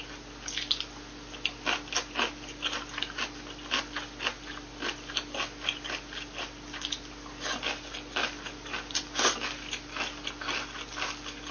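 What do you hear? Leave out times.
Close-miked eating of spicy cold noodles.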